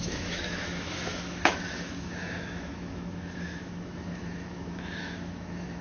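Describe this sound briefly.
Heating oil trickling in a thin stream from an oil tank's filter fitting into a plastic jug, the outlet fouled with bio slime.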